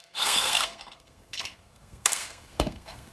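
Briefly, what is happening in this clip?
Milwaukee Fuel cordless driver spinning 10 mm bolts out of a Honda mower engine's sump cover in about five short bursts, its motor whine rising and falling. Small metal clicks and knocks come between the bursts.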